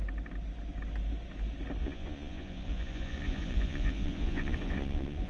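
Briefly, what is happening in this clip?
Wind buffeting the microphone.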